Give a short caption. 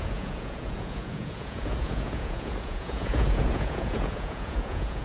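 Thunderstorm.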